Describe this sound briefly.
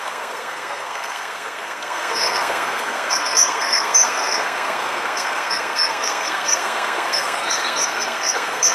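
Steady rush of running water.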